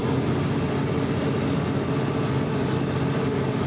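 A vehicle engine running steadily, heard from on board while driving.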